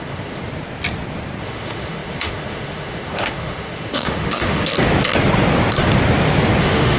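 Turret of a Nikon Black FX1000 riflescope being turned by hand, giving sharp clicks: a few single clicks, then a quick run of four louder clicks about halfway through and two more near the end.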